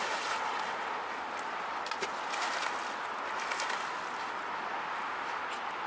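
A dog swimming in a river, paddling and splashing through the water, with a few sharper splashes between about one and a half and three and a half seconds in over a steady rushing hiss.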